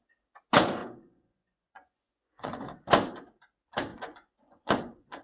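Maytag over-the-range microwave door being swung and pushed shut again and again, knocking and clattering against the cabinet in a series of sharp knocks. The door won't latch shut: its door latch is faulty.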